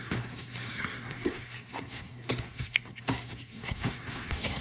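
Foil Magic: The Gathering cards sliding and clicking against one another as they are flipped through in the hand: faint, irregular light clicks.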